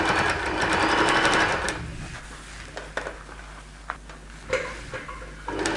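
Domestic electric sewing machine with a bias binding foot stitching binding onto a seam edge: it runs for about two seconds, stops, and starts again about five and a half seconds in. In the pause there are a few light clicks and knocks.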